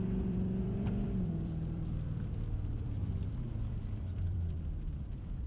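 A 2017 Ford F-350's 6.7-litre Power Stroke turbo-diesel engine making a short pull under acceleration. The engine note jumps up and holds for about a second and a half, then drops back to a lower, steady drone.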